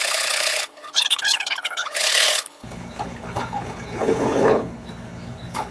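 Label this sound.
sewing machine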